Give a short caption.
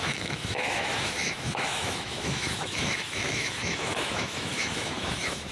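Chalkboard duster rubbing across a chalkboard, a continuous scrubbing scrape with scattered sharp knocks.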